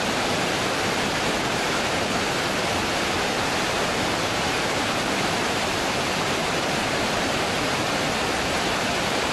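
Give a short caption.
Waterfall pouring into a rock pool, a steady rush of falling water together with the stream running over stones below it.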